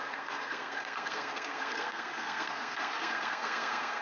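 Steam-hauled train approaching, its locomotive running tender first: a steady rumble with a few sharp clicks of wheels over rail joints, growing slowly louder.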